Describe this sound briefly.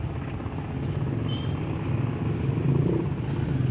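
Electric hair clippers buzzing steadily as they cut the short hair at the nape for a taper fade.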